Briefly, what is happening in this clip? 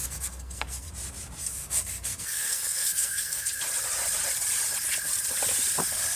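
A brush scrubbing the plastic speaker grille and cabinet of a National Panasonic T-100D transistor radio in soapy water, with scratchy rubbing and small clicks.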